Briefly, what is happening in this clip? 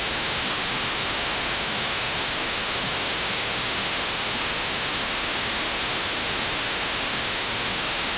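Steady, even hiss of static from a VHS tape transfer, with no other sound in it.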